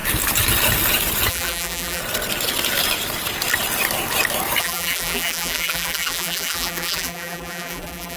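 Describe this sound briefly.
Ice screw being twisted by hand into waterfall ice.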